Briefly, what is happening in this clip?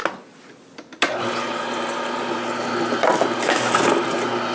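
Knife chopping green apples into chunks on a cutting board, several separate sharp strikes.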